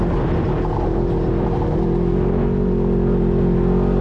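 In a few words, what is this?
UTV engine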